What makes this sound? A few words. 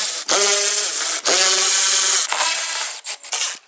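electric ratchet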